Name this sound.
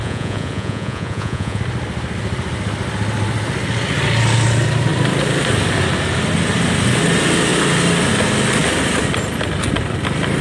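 motorcycle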